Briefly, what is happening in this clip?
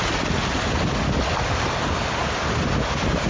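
Sea surf washing and breaking in shallow water, with strong wind buffeting the microphone in irregular low rumbles.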